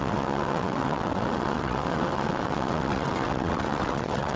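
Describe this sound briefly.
Steady road noise inside a car's cabin at highway speed.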